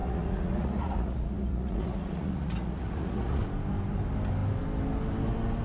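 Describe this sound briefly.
Mitsubishi Lancer Evolution V's turbocharged 4G63 four-cylinder heard from inside the cabin, accelerating hard through the gears: the engine note climbs, drops at each upshift and climbs again several times, with a brief sharp sound at some of the shifts.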